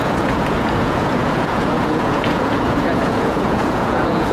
Near the cafe TAMANNO (12 st4, Ordzhonikidze street). I sat on a bench and listened to what was happening around me. Frosty winter day, January 27, 2020. Recorded on a voice recorder.